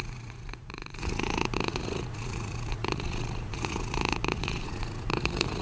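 A domestic cat purring steadily.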